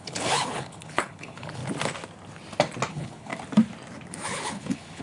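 The zipper of a BG Berlin Enduro hard-shell spinner carry-on suitcase being run open, with a few sharp clicks and knocks as the shell lid is swung open.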